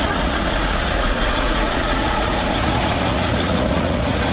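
Ford F-650 truck's engine running at idle, a steady low engine note as the truck rolls slowly.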